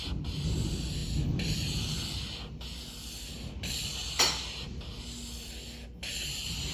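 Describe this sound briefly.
Felt-tip marker rubbing back and forth on paper as an area is coloured in, a scratchy hiss broken into strokes by brief pauses.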